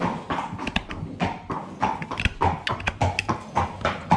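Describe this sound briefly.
Farrier's hoof knife scraping and paring a horse's dry, flaky sole in quick, irregular strokes.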